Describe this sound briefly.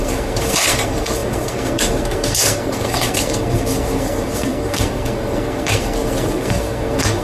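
A stack of baseball trading cards being flipped through by hand, one card at a time.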